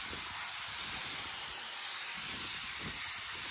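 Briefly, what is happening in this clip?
Pressure washer jet blasting moss off stone paving slabs.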